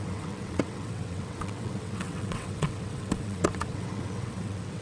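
Computer mouse clicking: a handful of light, scattered clicks, mostly between a half and four seconds in, over a faint steady low hum.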